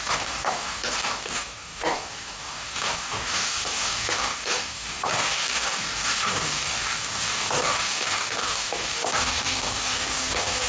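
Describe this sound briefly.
Mushrooms and meat simmering in sauce in a frying pan: the sauce bubbles and sizzles, with irregular pops and crackles over a steady hiss.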